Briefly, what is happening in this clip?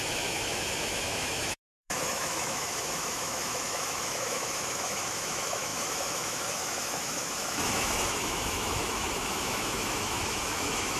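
A river flowing steadily over rocks.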